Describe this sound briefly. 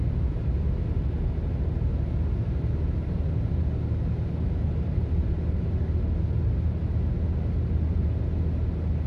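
Steady low road rumble inside a moving car's cabin at highway speed: engine and tyre noise with no sudden events.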